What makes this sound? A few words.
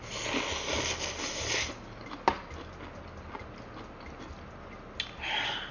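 noodle slurping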